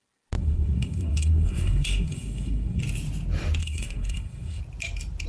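Aluminium beer can being cracked open by its pull tab: a few sharp clicks with a loud snap about one and a half seconds in, then the beer fizzing, over low handling rumble.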